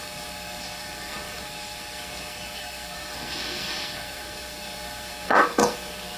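Two sharp metallic clicks about a third of a second apart near the end, as a small hand tool works on the steel bolt of a Winchester Model 1903 rifle. A steady faint hum runs underneath.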